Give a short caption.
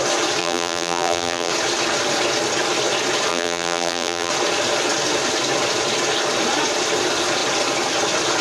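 Shower water running steadily, an even hiss.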